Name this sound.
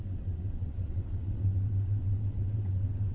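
rumble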